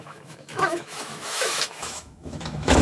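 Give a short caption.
Heavy cardboard mattress box being handled and opened.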